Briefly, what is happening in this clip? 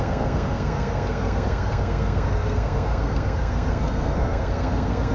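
Heavy diesel engine running steadily: a loud, even, low drone.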